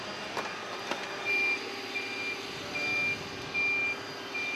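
Forklift reversing alarm beeping steadily, a little more than once a second, over the forklift's running hum. Two sharp knocks come in the first second or so, before the beeping starts.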